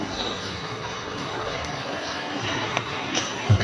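Table tennis balls clicking off bats and tables, from this rally and the many tables around it, over a constant murmur of voices in a large hall. Near the end come a few sharper clicks and a heavier low thump.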